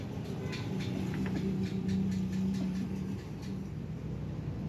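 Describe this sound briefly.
Steady low rumble of a running engine, with a few sharp knocks scattered through it.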